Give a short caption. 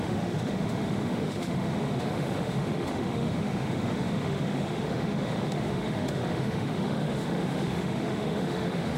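Steady cabin noise of an Embraer 190 airliner in flight: the General Electric CF34-10E turbofans' low drone mixed with the rush of airflow, with faint steady high-pitched tones over it.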